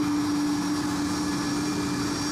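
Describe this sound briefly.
CC-295 Kingfisher (Airbus C-295) twin turboprops, Pratt & Whitney PW127G engines with six-bladed propellers, running as the aircraft makes its takeoff roll and climbs away: a loud, steady propeller drone with a strong low hum.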